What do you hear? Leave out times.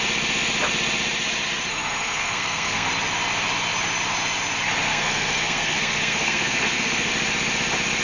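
Bandsaw running steadily while ripping teak slabs into boards.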